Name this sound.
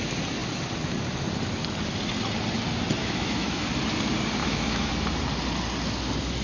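level crossing bell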